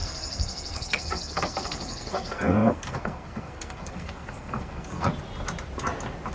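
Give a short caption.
Irregular light clicks and scrapes of a screwdriver working the wire terminal screws of a solar charge controller, with the wires being handled.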